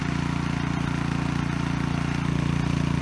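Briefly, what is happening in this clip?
Husqvarna front-tine garden tiller's small petrol engine running steadily as the machine tills soil.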